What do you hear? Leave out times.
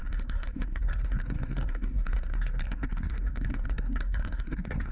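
A bicycle rolling along rough, cracked and patched asphalt, heard through a bike-mounted camera: steady wind rush on the microphone and tyre noise, with many small rattles and ticks as the bike jolts over the broken surface.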